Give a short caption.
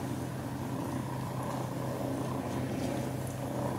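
Domestic cats purring steadily in a continuous low rumble, with no pauses.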